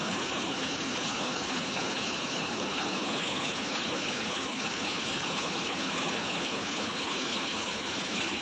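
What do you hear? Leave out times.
Steady engine and airflow noise heard from inside a small fixed-wing aircraft in flight.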